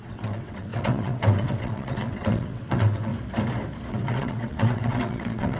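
Komatsu PC160LC hydraulic excavator running, a steady low engine drone under irregular clattering knocks about once or twice a second while it works its bucket in the water.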